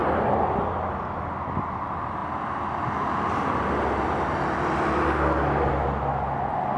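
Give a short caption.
Cars in a parade, several of them classic American cars, driving past one after another, each engine swelling and fading as it passes.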